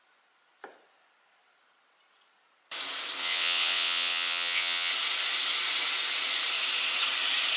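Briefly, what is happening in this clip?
A scattering of short knocks and scrapes of kitchen prep work.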